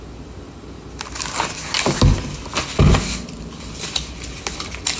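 Handling noise from a picture book being lowered and handled: light rustling and two dull thumps about two and three seconds in, the second the louder.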